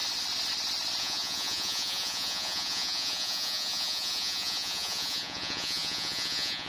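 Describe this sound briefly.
Homemade table circular saw, driven by a single-cylinder diesel engine, ripping a coconut-wood beam with a loud high hiss over the engine's steady chugging.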